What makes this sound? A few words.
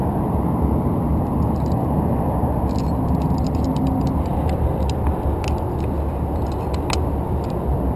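carabiners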